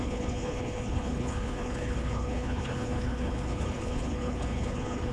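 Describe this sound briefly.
Steady drone of ship's machinery.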